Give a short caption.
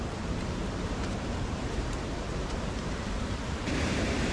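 Waterfall running big in high flow.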